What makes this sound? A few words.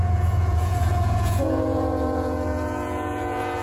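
train horn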